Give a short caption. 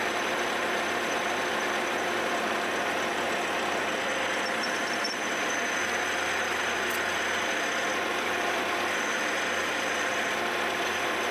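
Scattered faint clicks and handling knocks.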